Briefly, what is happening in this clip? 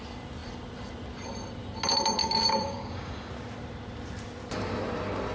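A heavy steel nut clinking and clanking with a ringing sound as it comes off the freshly cut thread of a hydraulic cylinder rod and is set down on the lathe.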